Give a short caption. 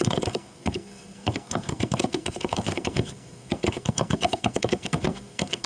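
Continuous touch-typing on a custom mechanical keyboard with Cherry MX Silent Red switches: rapid, dense key presses with a soft, mushy sound and a few short pauses.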